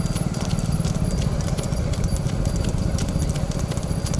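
Several motorcycles running slowly in a close group, a dense low engine putter, with irregular light clicks over it.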